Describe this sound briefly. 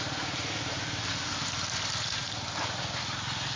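Water trickling from the long spout of a metal watering can onto the potting mix, with scattered small drips and splashes.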